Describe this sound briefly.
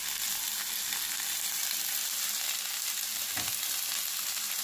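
Beef sirloin steak and vegetables sizzling in hot oil in a pan: a steady high hiss, with a few faint knocks.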